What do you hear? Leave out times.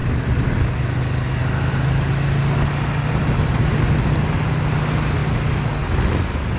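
Ducati Monster 1100 EVO's air-cooled L-twin running through a Competition Werkes GP slip-on exhaust while riding at steady road speed, over wind noise.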